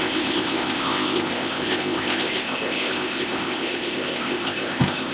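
Steady running water and hum of aquarium filtration and aeration. A faint thin whine joins about halfway through.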